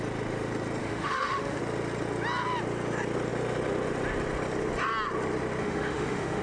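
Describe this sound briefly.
Bullock cart race at speed: a motor vehicle's engine runs steadily under the rattle of carts and hooves, while drivers and onlookers give repeated short shouts and calls to urge the bulls on.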